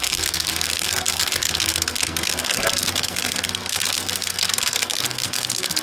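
Fire of dry twigs and grass crackling inside a mortared cinder-block burn box: a dense, steady run of sharp snaps and pops.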